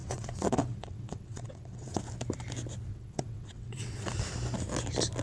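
A cardboard trading-card box and its packs being handled: scattered light taps and clicks with a short stretch of soft rustling.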